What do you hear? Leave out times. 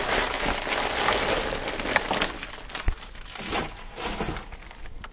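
Bubble wrap crinkling and crackling as it is pulled open by hand.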